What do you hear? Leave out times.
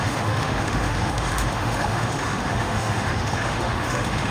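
Running water trickling and splashing steadily without a break.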